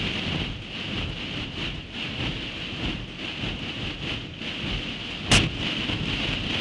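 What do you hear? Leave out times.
Hundreds of drums, snare drums and big bass drums, played together without a break. The result is a dense, continuous rolling rumble with a rattling edge.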